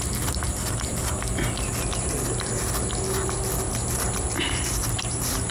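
A cat biting and chewing watermelon flesh: faint, irregular wet clicks and smacks, with a louder one about four seconds in.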